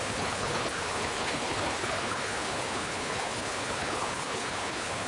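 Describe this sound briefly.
Heavy rain pouring steadily on grass and ground.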